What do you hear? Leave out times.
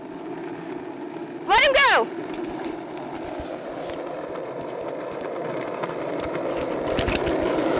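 Small wheels of a pushed go-kart rolling on asphalt, the rumble swelling steadily louder as the kart nears, with a few knocks.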